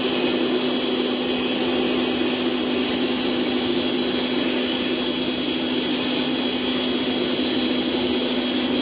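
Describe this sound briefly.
Air blower forcing air into a homemade forge: a steady rushing hum with a constant low whine, the sound of the forge being run hot to heat the knife blade.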